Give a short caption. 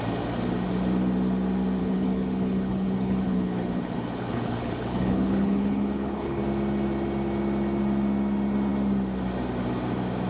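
Cessna 172's piston engine and propeller heard from inside the cabin on a landing approach.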